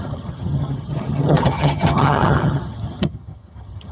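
RV jackknife sofa's metal frame being pulled out into a bed: a clunk about one and a half seconds in, then about a second of metallic rattling and scraping, and a final click a little after three seconds.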